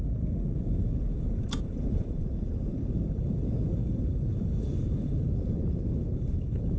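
Steady low rumble of a small outboard-powered motorboat under way, with wind buffeting the microphone. One sharp click comes about one and a half seconds in.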